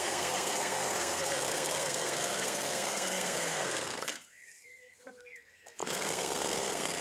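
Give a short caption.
1958 Little Wonder hedge trimmer with its O&R 1 hp two-stroke engine, running steadily under cutting load.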